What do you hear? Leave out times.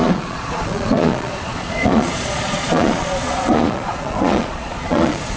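Small steam locomotive pulling away from a standstill.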